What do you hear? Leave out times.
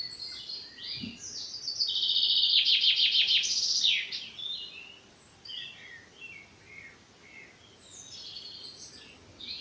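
Small songbirds calling and singing: thin high notes.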